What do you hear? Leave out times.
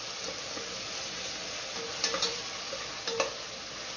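Sliced onions, tomatoes and curry leaves sizzling in oil in a stainless steel pot, sautéing until soft, as a metal spoon stirs them. The spoon clinks sharply against the pot at irregular moments, some clinks leaving a short metallic ring.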